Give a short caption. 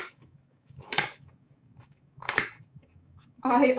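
Hands handling a hockey card box and its packs: a string of short, scattered clicks, taps and crinkles of card and packaging.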